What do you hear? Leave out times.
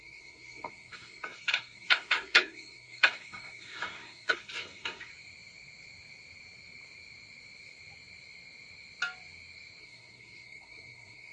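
Crickets chirring steadily and high-pitched.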